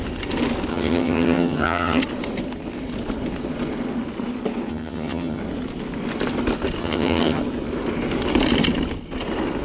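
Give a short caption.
Ibis Ripley AF mountain bike riding fast down a dirt trail: tyres rolling over packed dirt and leaf litter, with frequent rattles and knocks from the bike over bumps, and wind on the microphone.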